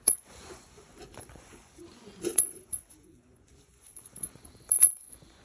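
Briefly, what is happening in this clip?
Spent brass cartridge casings dropped by hand into an upturned helmet already holding a pile of casings, clinking with a bright metallic ring. Several separate clinks.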